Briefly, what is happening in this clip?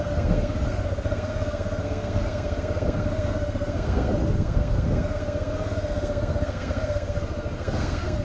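Dual-sport motorcycle engine running at a steady pace as the bike rides along, with heavy wind rumble on the bike's camera microphone.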